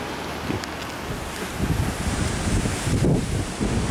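Wind buffeting the microphone in irregular low gusts that grow stronger about halfway through, over a steady rushing hiss.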